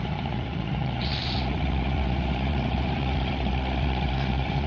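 Long-reach excavator's diesel engine running steadily, with a brief hiss about a second in.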